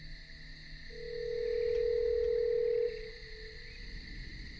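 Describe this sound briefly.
Telephone ringback tone heard by the caller as the line rings.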